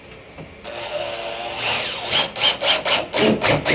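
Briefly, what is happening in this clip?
Cordless drill boring a pilot hole into a wooden handrail.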